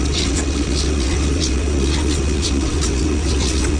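Light scratchy rustling of plastic-gloved hands pulling apart and gathering dry shredded kunafa (kataifi) dough strands on a plastic cutting board, in faint irregular ticks. A steady low hum runs underneath.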